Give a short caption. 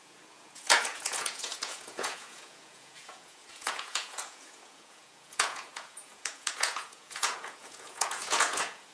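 Crinkling of an empty Felix cat-food pouch being batted and rolled on by a cat, coming in irregular spells of rustling with short pauses between them.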